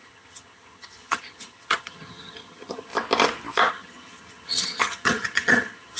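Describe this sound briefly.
Scattered clicks, taps and knocks of metal angle-grinder parts being handled and fitted together on a wooden workbench: an aluminium gear housing, a ball bearing and the armature shaft.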